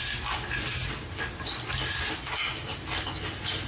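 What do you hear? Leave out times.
Close-up chewing and mouth sounds of someone eating shrimp fried rice and egg rolls: irregular wet smacks and clicks, with a spoon tapping the plate now and then, over a steady low hum.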